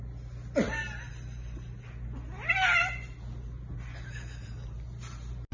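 Cats wrestling, one of them yowling in short drawn-out calls about every two seconds; one call drops sharply in pitch.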